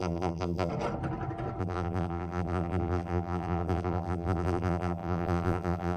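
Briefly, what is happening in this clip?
Bench drill press running while its bit cuts into a flat metal strip.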